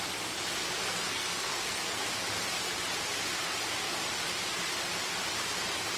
sound of one from many tubes to which is creek converted on its way down